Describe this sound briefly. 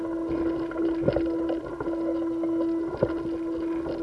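Steady mechanical hum holding one constant tone, with scattered small knocks and scrapes. It is picked up by a helmet-mounted camera during a spacewalk, where no air carries sound and only vibration passing through the suit and camera housing reaches the microphone.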